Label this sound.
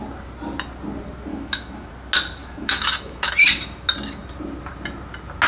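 spoon and bowl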